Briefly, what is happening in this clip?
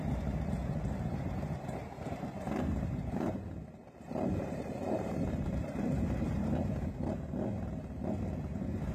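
Two Harley-Davidson V-twin bagger motorcycles running side by side, revved in uneven blips.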